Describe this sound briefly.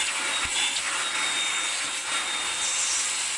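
EDON ED8-30L 1400 W wet/dry vacuum cleaner running, a steady rush of air with a high motor whine.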